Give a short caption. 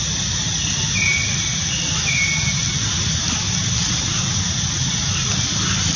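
Steady, high insect drone over a low, even rumble.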